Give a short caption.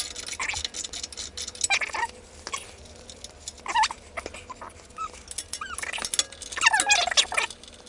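Socket ratchet clicking in quick runs as it backs off the axle retaining nuts, with short pauses between strokes.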